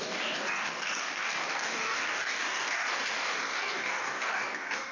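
Audience applauding: a roomful of people clapping, starting abruptly and dying down near the end.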